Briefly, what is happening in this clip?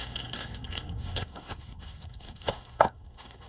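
Unboxing sounds: plastic wrap crinkling and cardboard being pulled open and torn.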